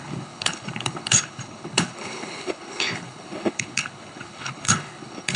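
Scattered sharp metallic clicks and clinks of a barrel padlock's body, plug and small parts being handled and pushed back together by hand during reassembly, loudest around a half, one and a half and four and a half seconds in.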